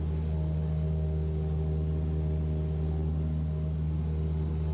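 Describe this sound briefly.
Cessna light aircraft's piston engine and propeller droning steadily in flight, heard from inside the cabin: a loud, even, low hum.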